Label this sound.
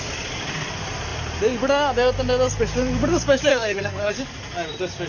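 vehicle engine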